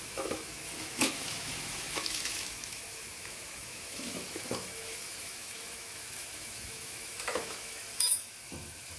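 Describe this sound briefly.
Masala paste frying in oil in a non-stick wok, a steady sizzle, with steel spoons clinking against the pan several times as spices are tipped in.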